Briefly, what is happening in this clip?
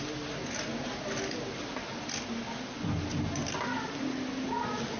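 Scissors snipping through fabric, trimming the seam allowance of a sewn corner: faint, scattered snips with cloth rustling between them.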